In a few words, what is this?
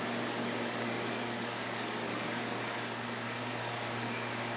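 leaf blower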